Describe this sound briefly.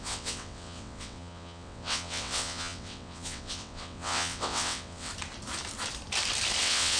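A disposable plastic piping bag crinkling in several bursts as it is handled and filled with thick chocolate batter, with a silicone spatula scraping against it.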